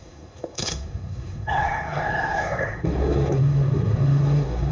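A sharp metal click about a second in as the stator of an electric fan's motor is worked loose from its housing, with a couple more clicks near the end. Behind it, a pitched animal call with falling notes lasting about a second, over a low steady hum.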